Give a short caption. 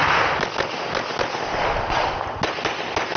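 A shot timer's start beep.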